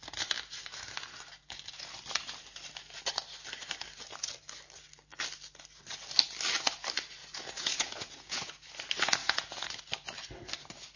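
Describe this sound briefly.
A folded sheet of white paper rustling and crinkling in the hands as it is opened out, with irregular crackles and scrapes and a spell of tearing as the paper wallet rips.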